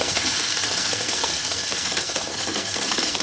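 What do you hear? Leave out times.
Quarters being fed through a coin-counting machine: a continuous metallic clatter of coins.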